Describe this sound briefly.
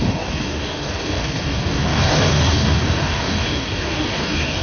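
Coal train's freight cars rolling past at close range: a steady rumble of steel wheels on rail with a faint, wavering high squeal from the wheels.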